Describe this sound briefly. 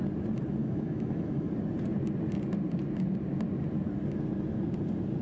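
Steady, loud cabin noise inside a Boeing 747 in flight: a constant low rumble of engines and airflow, with a few faint clicks.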